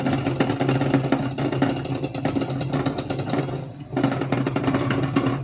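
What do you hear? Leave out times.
Eggs boiling hard in a lidded stainless steel pot on a gas burner.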